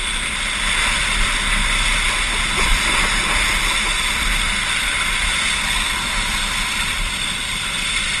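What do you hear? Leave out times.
Steady rush of wind buffeting a helmet-mounted camera, mixed with the hiss of water spraying off a wakeboard skimming across the lake.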